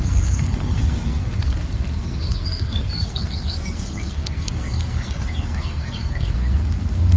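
A songbird sings a run of short down-slurred notes that step lower in pitch and slow as they go, over a steady low rumble and faint scattered ticks of light rain. Near the end a deep steady hum swells up and becomes the loudest sound.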